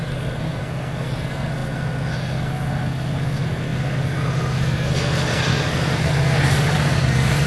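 GO Transit MP40PH-3C diesel locomotive approaching at the head of a bilevel commuter train. Its engine is a steady low drone that grows gradually louder, with wheel and rail noise building over the last few seconds.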